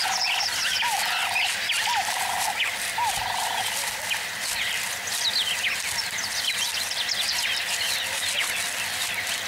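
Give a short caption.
African bush ambience of wild animal calls.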